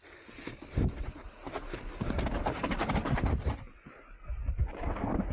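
Hardtail mountain bike rattling and knocking down a rocky trail section, tyres striking stone and the frame and drivetrain clattering. There is a brief lull about four seconds in, then the knocks pick up again.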